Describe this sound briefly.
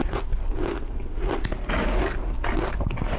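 Blender-shaved ice with milk powder being bitten off a spoon and chewed: dense, rapid crunching and crackling.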